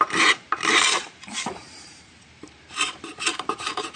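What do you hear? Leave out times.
Steel hand scraper scraping old black paint off a Gibson SG's mahogany body and neck.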